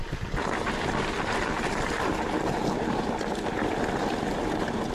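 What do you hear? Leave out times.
Cube Stereo Hybrid e-mountain bike riding a rough trail: tyres crunching over stones and roots, with the bike rattling.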